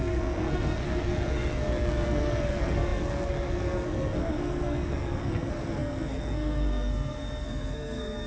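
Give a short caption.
Electric train running through a station, heard from the cab.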